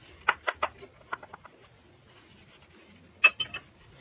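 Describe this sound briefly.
Brake caliper slide pins being handled and wiped with a shop rag: soft rubbing.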